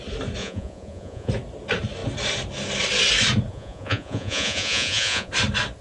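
Hand-held ski edge tuner scraping along a ski's steel edge in a series of strokes of uneven length, the longest lasting about a second, a little past halfway. It is cutting the edge down to shiny metal.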